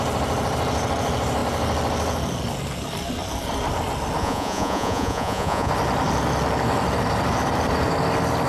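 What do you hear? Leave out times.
Motor running steadily.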